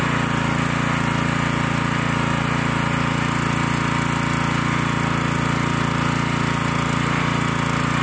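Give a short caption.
Small gas engine of a Central Machinery towable backhoe running steadily at a constant speed.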